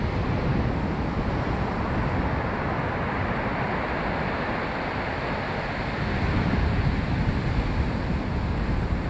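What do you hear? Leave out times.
Rough sea surf breaking and washing up the beach in a continuous rush of foaming water, swelling as bigger waves come in, with wind buffeting the phone's microphone.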